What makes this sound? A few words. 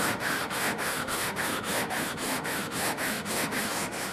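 sanding block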